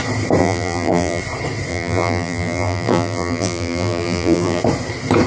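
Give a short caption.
Wooden spoon stirring thick blended soup in a stainless steel pot, with a series of light, irregular knocks as the spoon strikes the pot's side and bottom.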